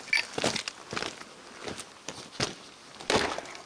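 Axe splitting a stubborn old oak log on a chopping block: several lighter knocks, then one hard strike near the end that leaves the blade stuck in the wood.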